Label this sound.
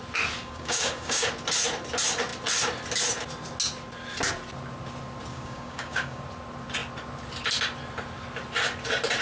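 hand tool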